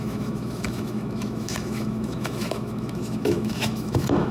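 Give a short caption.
A stack of Topps baseball trading cards being flipped through by hand, card after card slid off the front and tucked behind: soft ticks and slides of card stock.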